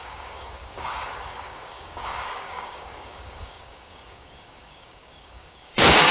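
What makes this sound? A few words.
rifle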